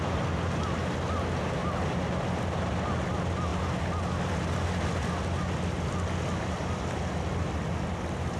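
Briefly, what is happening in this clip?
Steady seaside ambience: wind buffeting the microphone over a constant low hum, with small waves washing over a rocky shore.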